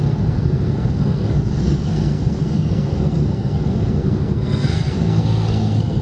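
A car driving, with a steady, loud rumble of engine and road noise heard from inside the car.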